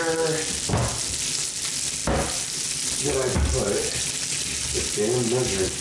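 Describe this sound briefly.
Bacon strips frying in a pan, a steady sizzling hiss from the rendering grease.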